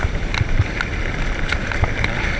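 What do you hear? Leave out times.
Fat bike rolling over a dirt trail: steady tyre and riding noise with irregular clicks and knocks from the bike over bumps.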